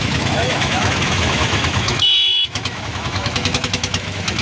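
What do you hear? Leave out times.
Vehicle engines running in slow, congested traffic.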